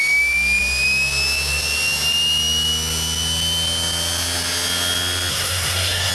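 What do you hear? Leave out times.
Separately excited (SepEx) DC electric motor spinning up unloaded under its controller.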